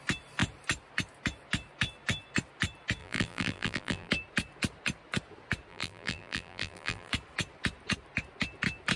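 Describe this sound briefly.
Hatchet chopping a dried pear branch on a wooden stump.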